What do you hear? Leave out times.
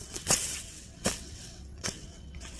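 Hand sickle chopping and hacking through dry brush and stalks, giving irregular sharp cuts and crackling.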